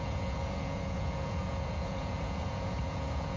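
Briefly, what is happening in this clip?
Diesel engine of a Kubota machine running steadily at work, a constant rumble with a steady whine over it.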